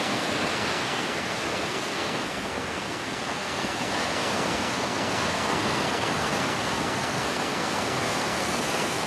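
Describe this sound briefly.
Ocean surf: a continuous rush of waves breaking and washing onto the shore.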